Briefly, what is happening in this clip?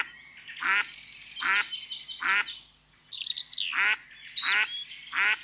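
A waterbird calling.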